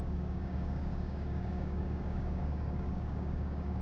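Heavy truck cruising at steady motorway speed, heard inside the cab: a constant low engine drone mixed with road and wind noise.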